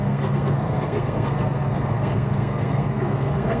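Lorry's diesel engine running steadily at low revs, heard from inside the cab, a constant low hum while the truck creeps forward.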